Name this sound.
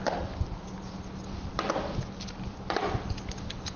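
Go stones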